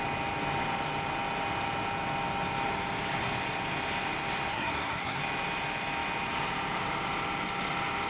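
City bus wheelchair lift running steadily as it raises its platform: a constant motor whine of several steady tones over the bus's running engine.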